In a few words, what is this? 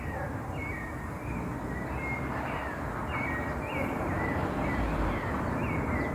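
animal calls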